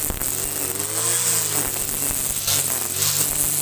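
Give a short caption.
Kawasaki TJ45 two-stroke brush cutter engine running at high throttle while its spinning head cuts overgrown grass.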